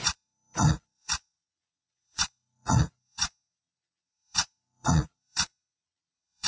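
Sparse percussion intro: sharp, dry hits in groups of three, about half a second apart, with each group about two seconds after the last and silence in between.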